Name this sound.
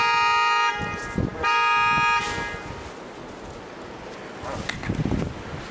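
car horn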